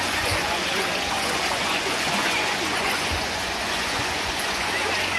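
Swollen river in flood, its fast brown water rushing over and around a low stone causeway in a steady rush.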